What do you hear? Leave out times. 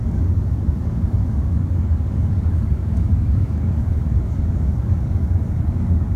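Steady low rumble of engines and airflow inside the cabin of an Airbus A380-800 on approach.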